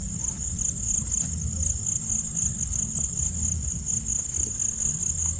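Crickets chirping in a steady high trill, over a low rumble.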